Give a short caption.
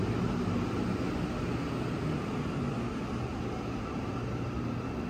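Rubber-tyred metro train braking into a station.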